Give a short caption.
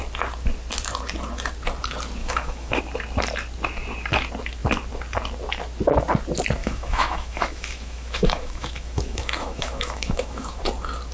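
Close-miked biting and chewing of a soft, sugar-dusted donut and cream-filled pastry, with many small, sharp wet mouth clicks.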